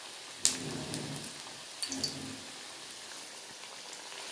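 Corn vadas sizzling steadily as they deep-fry in hot oil in a cast-iron kadai. A metal spoon knocks sharply against the pan about half a second in, and again more softly at about two seconds, as the vadas are turned over.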